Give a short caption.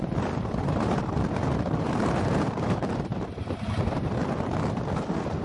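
Wind rumbling on the microphone together with the steady running of a Pro-Drive surface-drive mud motor pushing a small boat across shallow water and mud.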